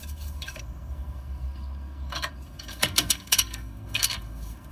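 Ratchet wrench and socket working on a brake caliper's guide bolts: sharp metal clinks and a few short bursts of ratchet clicking, the busiest about three seconds in. A steady low hum runs beneath.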